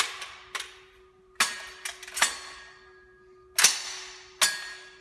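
Gunshots at an indoor shooting range, about half a dozen sharp reports at irregular intervals, each ringing out in the concrete bay; the loudest comes about three and a half seconds in. A faint steady hum runs underneath.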